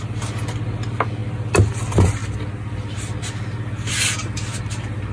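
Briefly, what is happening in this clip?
Small metal gearbox parts clicking and knocking as they are handled on a workbench: a few sharp clicks.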